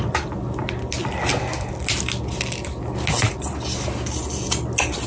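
Plastic freeze-pop sleeve being handled and worked at to open it: a few scattered sharp clicks and crinkles, over a faint low steady hum.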